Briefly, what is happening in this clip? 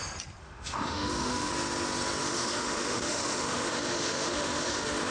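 Nilfisk Compact C125 electric pressure washer running under load: a steady motor and pump hum with the hiss of water forced through the hose.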